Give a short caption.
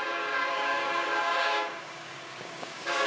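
Florida East Coast Railway freight locomotive's air horn sounding a steady chord.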